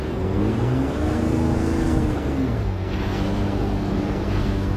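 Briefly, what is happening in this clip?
Jeep Wrangler Rubicon driving slowly through snow: the engine running, its note rising and falling, over the noise of tyres on snow and wind on the microphone.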